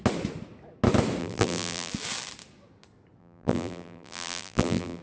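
Aerial fireworks bursting close by: a rapid series of sharp bangs, each trailing off in a hiss of sparks, with a lull of about a second in the middle before several more bangs.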